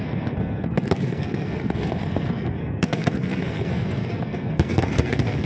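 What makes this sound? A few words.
fireworks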